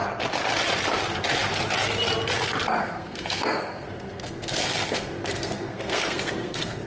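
Crumpled parchment paper crinkling and crackling as it is pressed by hand into a glass bowl, with two sharper clicks about two and a half and three and a half seconds in, then softer rustling.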